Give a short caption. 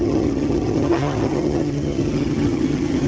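1999 Yamaha YZF-R6's 600cc inline-four engine idling steadily.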